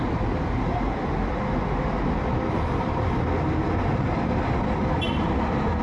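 Three-axle coach bus's diesel engine running with a steady low rumble as the bus moves slowly across a paved yard. A brief high squeal about four and a half seconds in.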